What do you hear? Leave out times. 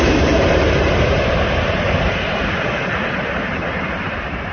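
Airbus A380 four-engine jet airliner passing low overhead on final approach.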